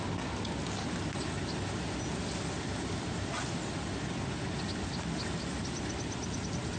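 Riverbank background noise, a steady hiss, with a few sharp clicks in the first two seconds and, from about five seconds in, a short run of quick, faint, high ticks.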